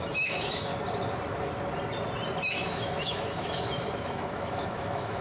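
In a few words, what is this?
magpie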